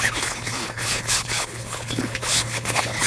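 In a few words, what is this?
wiping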